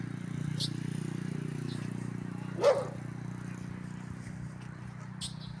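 A small motorcycle engine hums past and fades away, with one short bark about three seconds in.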